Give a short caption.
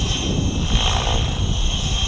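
Electric Align T-Rex 760X RC helicopter in flight.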